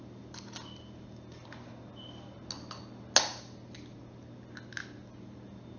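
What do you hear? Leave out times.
Sharp clinks and knocks on a ceramic mixing bowl.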